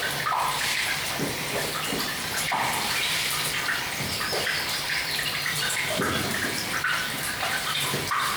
Scoska Cave, Littondale - Scoska Cave
Just a short walk from Arncliffe, Littondale, there's Scoska Cave.